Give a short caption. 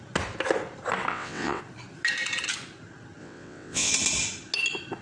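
Spoon clinking and knocking against a cooking pot and spice containers as turmeric powder is spooned in: a run of irregular taps and clinks, some ringing briefly.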